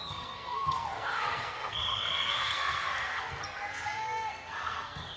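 Busy, echoing gym sound from a volleyball match: balls thudding, sneakers squeaking on the hardwood court, and players and spectators calling out.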